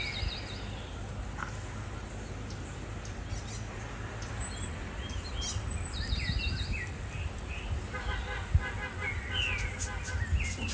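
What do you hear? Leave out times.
Distant heavy construction machinery's diesel engines humming steadily.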